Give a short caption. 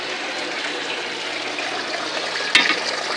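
Small decorative pond fountain splashing steadily as its spout churns the water.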